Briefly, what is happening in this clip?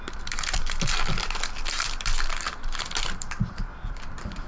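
Foil trading-card packs (2012-13 Upper Deck SP Authentic Basketball) being torn open by hand, the wrappers crinkling and ripping in repeated bursts with brief pauses between packs.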